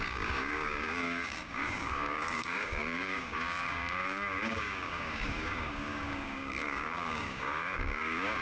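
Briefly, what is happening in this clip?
Dirt bike engine at race pace, its pitch climbing and dropping over and over as the rider works the throttle and gears, with wind noise and a few knocks from the bumps.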